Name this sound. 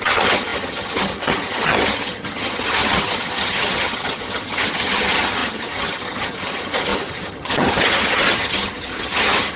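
plastic wrap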